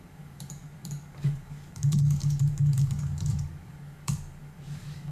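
Typing on a computer keyboard: a few scattered keystrokes, then a quick run of typing about two seconds in and a single sharp click near the end, over a steady low hum.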